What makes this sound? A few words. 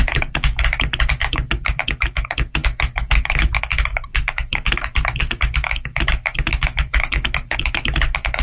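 mechanical keyboard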